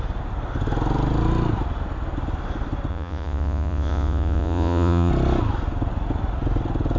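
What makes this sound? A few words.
motorcycle engine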